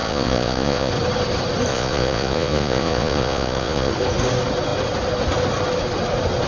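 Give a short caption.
Steady background noise with a constant hum and a few faint, short clicks.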